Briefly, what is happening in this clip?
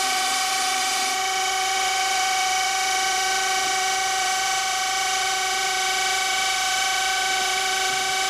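Surface grinder's spinning wheel whining steadily with a high grinding hiss, while a Makita cordless drill turns the part in a Harig Grind-all fixture for cylindrical grinding of the edge-finder diameter.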